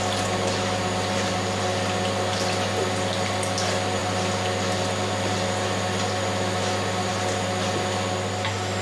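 A wooden spoon stirring peas, onion and tomato sauce in a frying pan on a gas stove, the pan hissing faintly as it cooks, with a few light clicks of the spoon. A steady electrical hum runs underneath.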